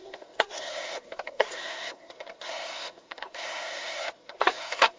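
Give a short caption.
Cordless drill run in a series of short bursts against the canoe's gunwale, the motor's pitch rising and falling with each squeeze of the trigger. Sharp clicks and knocks of the drill and wood are scattered in the later part.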